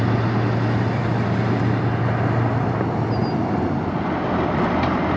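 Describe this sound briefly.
Semi-truck diesel engines: a tractor-trailer with a livestock trailer rolling past.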